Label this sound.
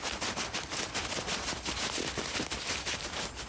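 rustling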